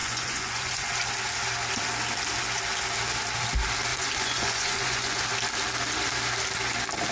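Ground-lamb meatballs frying in hot olive oil in a pan: a steady sizzling hiss with small crackles and pops. A single soft knock comes about three and a half seconds in.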